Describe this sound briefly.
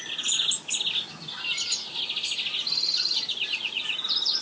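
Small songbirds chirping and singing, many overlapping quick chirps and trills, faint.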